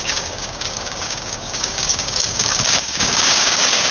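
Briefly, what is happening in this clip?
Two Carolina Dogs playing and running through dry fallen leaves, with irregular rustling and crunching of leaves under their paws and dog sounds now and then.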